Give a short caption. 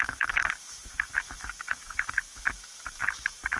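Mountain bike rattling and clattering over a bumpy dirt trail: irregular sharp clicks and knocks from the chain and frame jolting on the bumps.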